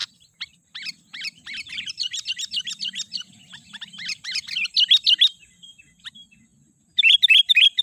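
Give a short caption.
Sooty-headed bulbul calling in quick runs of short, chattering chirps, phrase after phrase, with a few brief gaps between them.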